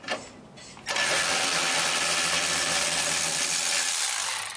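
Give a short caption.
Milwaukee cordless electric ratchet running as it backs out a 12 mm radiator mounting bolt.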